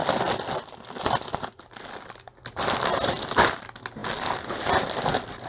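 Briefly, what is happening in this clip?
Thin clear plastic packaging bag crinkling as it is handled and the small bags of diamond painting drills are pulled out of it, in uneven bursts with short pauses.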